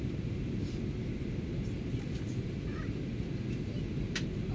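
Steady low roar inside the cabin of a Boeing 737-800 in flight: engine and airflow noise heard from a window seat. A faint click comes a little before four and a half seconds in.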